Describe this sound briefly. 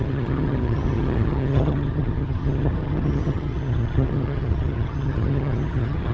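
Steady rumble of road noise and wind buffeting the microphone from a moving vehicle driving along a street.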